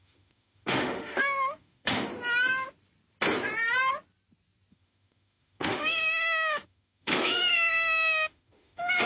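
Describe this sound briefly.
A cat meowing over and over, about a dozen separate meows, some short and some drawn out, with pauses between them.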